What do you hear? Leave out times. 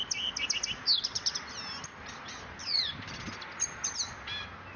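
Caged black-and-white songbird singing.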